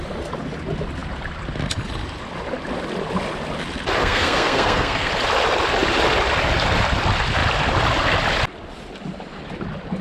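Wind buffeting the microphone and water noise aboard a Wanderer sailing dinghy under sail. About three and a half seconds in, a louder steady rush of the bow wave splashing against the hull takes over, and it cuts off suddenly near the end.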